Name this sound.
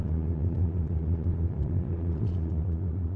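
car engine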